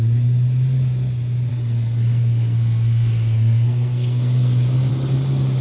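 VW T3 Syncro van's engine revving up and held at steady high revs as the van ploughs through deep floodwater, the rush of its bow wave growing louder over the last couple of seconds. The revs drop near the end.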